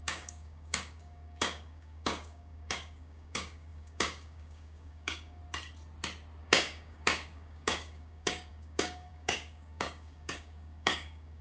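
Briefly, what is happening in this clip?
Ice on paving being chipped by hand with a small tool.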